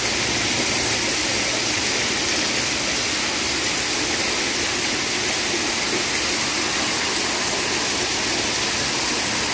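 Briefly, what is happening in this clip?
Steady rush of running water, an even noise that neither rises nor breaks.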